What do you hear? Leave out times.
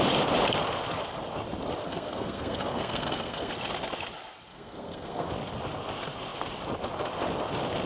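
Wind rushing over a helmet camera's microphone with tyres rolling and rattling over a dirt and gravel mountain bike trail at speed.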